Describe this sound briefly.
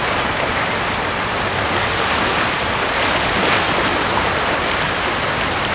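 Small Black Sea waves lapping and washing against shoreline rocks: a steady wash that swells gently now and then.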